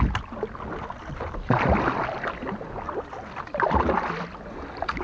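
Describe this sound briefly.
Kayak paddle blades dipping and pulling through calm water at a slow, even pace.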